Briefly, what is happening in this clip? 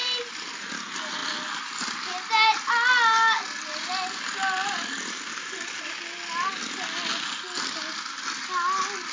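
A young child's high-pitched voice, wavering calls and babble without clear words, over a steady whir from a battery-powered light-up toy car running along its track.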